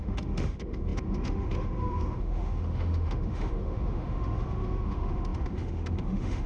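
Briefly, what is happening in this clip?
Kubota SVL75-2 compact track loader's diesel engine running steadily while working, with scattered clanks and scrapes throughout.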